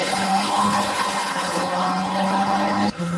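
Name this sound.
car engine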